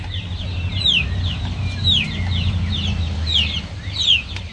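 Chickens peeping: a steady run of short, high-pitched calls that each fall in pitch, two or three a second, over a low steady hum.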